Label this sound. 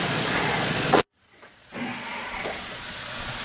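sizzling pan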